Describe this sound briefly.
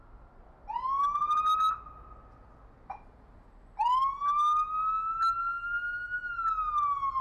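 Emergency-vehicle siren sounding loudly in separate bursts.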